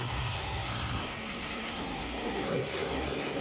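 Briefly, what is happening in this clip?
Dyson V15 Detect cordless stick vacuum with the High Torque cleaner head running over a rug.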